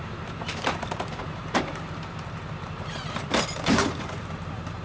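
Metal frame of a wheeled ambulance stretcher clanking as it is loaded into the ambulance: four sharp knocks, the two loudest close together about three and a half seconds in, over a steady low hum.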